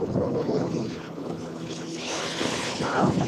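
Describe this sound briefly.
Arrma Talion brushless RC car driving through dry leaves.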